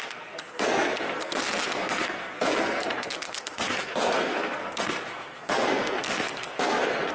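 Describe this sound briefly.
Fireworks display.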